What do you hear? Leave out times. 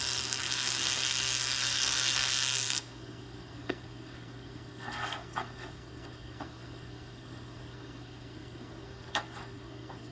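TIG welding arc on aluminum exhaust tubing, a steady buzzing hiss.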